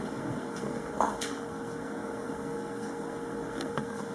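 Cavalier King Charles spaniel's claws clicking on a hardwood floor as it moves about: a few scattered faint taps, about a second in and again near the end, over a faint steady hum.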